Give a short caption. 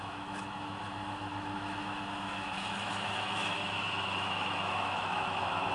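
A steady motor hum runs throughout.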